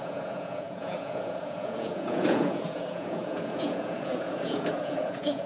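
Knocks and clicks from a child's plastic ride-on toy car on a tiled floor, a few sharp ones in the second half, with a child's faint voice about halfway through.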